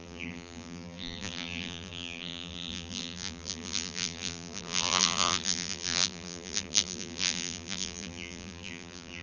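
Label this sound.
leaves rustling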